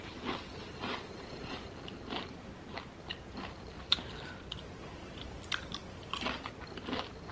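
Close-up chewing and crunching of chili lime Quest protein chips, with irregular crisp crunches and one sharper crack about halfway through.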